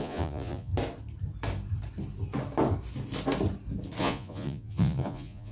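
Plastic cling film crinkling and crackling as it is stretched and pressed around a plastic tub, in irregular crackles, the loudest just after the start.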